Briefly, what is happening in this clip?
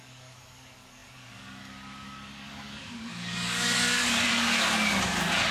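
A rally car's engine approaching under hard acceleration, passing close at full throttle and fading away.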